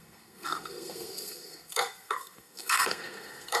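Handling noise of glass and plastic: a small glass enclosure and a thin wooden stick moved about inside a plastic tub. There are a few short, sharp clicks and taps in the second half.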